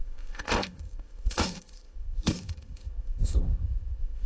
A plastic bottle is hit against a rock.